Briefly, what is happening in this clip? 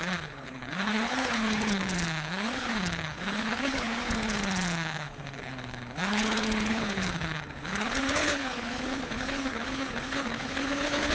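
Small two-stroke petrol engine of a 1:5 scale RC race car, heard on board, revving up and down again and again as the car accelerates and lifts off through the corners.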